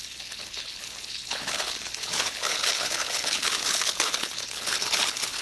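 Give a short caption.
Bacon-wrapped sausages sizzling on a hot electric cooking plate: a steady crackling fry with scattered sharp pops, along with occasional crinkling of ramen packets being opened.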